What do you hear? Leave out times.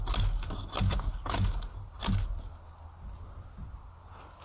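Side twigs being trimmed and snapped off a thin branch with a small hand blade.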